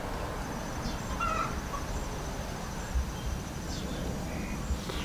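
Outdoor garden ambience: an insect's thin, high, finely pulsed trill starts just before half a second in and keeps going, with a few short faint bird chirps.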